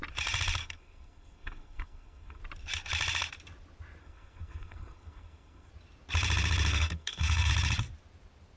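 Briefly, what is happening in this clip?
Airsoft rifle firing five short full-auto bursts, each a rapid rattle of shots.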